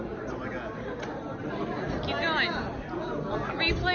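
Indistinct chatter of several people talking. A higher voice stands out about two seconds in and again near the end.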